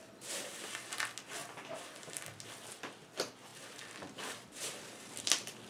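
Hands kneading a large mass of slime into a deep bed of styrofoam beads, making floam: irregular crunching and crackling as the beads are squeezed and worked into the slime, with the loudest crackle near the end.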